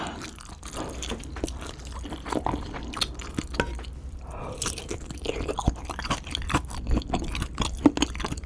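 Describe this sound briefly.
Close-miked eating of budaejjigae (Korean army stew).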